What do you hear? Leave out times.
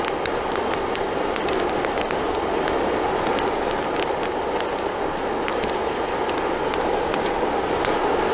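Wood fire burning in a wood-fired forge: a steady rushing of flame with frequent sharp crackles and pops scattered irregularly throughout.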